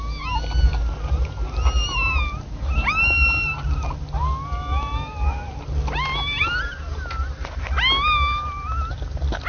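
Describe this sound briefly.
Newborn puppies crying.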